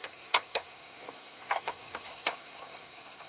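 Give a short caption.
Hand screwdriver driving a small screw into a plastic model-car interior panel: scattered, irregular light clicks and ticks of the tool turning and the parts being handled.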